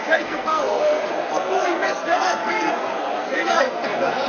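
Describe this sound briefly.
Football crowd chanting in unison to celebrate a goal.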